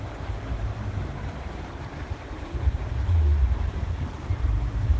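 Steady splashing of small fountains in an ornamental pond, under a low rumble on the microphone that grows louder about three seconds in.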